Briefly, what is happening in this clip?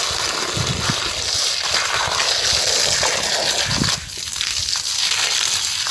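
Water from a garden hose spraying onto plants and soil: a steady hissing splash that continues throughout.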